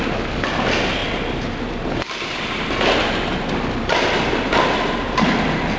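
Badminton rally: rackets striking the shuttlecock every second or so and players' footsteps on the wooden court, echoing in a gym hall.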